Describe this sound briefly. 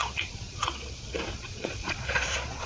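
Close-up mouth sounds of a person eating spicy Yippee instant noodles.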